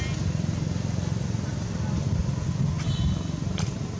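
Steady low rumble of a motorbike or other motor vehicle running in the background, with a brief high-pitched squeak about three seconds in and a sharp click just before the end.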